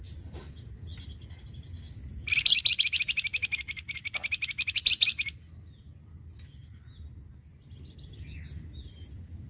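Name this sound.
songbird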